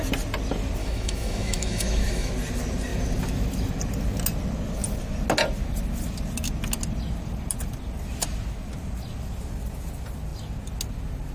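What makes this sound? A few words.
ratchet wrench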